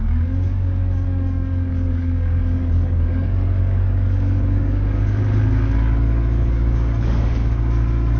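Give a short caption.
Interior sound of an Alexander Dennis Enviro200 single-deck bus under way: the diesel engine runs with a steady low drone whose pitch steps down and back up a few times as the automatic gearbox shifts and the bus speeds up, with a couple of brief rattles.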